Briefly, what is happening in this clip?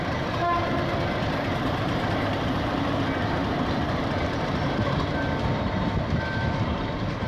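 ALCO DL-535 diesel locomotive running as it hauls a work train past, its engine growing louder as it draws near.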